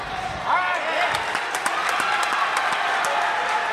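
A gymnast's parallel-bars dismount landing on a padded mat: a dull thud at the very start. Then spectators shout and cheer, and scattered clapping follows.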